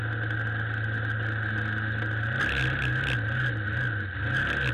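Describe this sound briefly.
A vehicle's motor running as it drives.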